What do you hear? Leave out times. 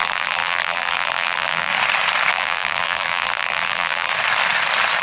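Steady rain pattering, a dense hiss of fine close-set drops.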